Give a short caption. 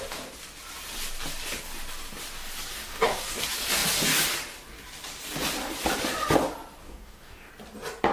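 Handling noise as a speaker is lifted out of a cardboard box and pulled from its white protective wrap.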